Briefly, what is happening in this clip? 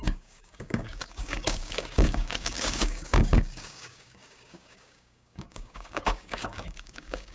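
Hands opening a cardboard trading-card hobby box and handling the foil card packs inside: faint, irregular tearing and crinkling.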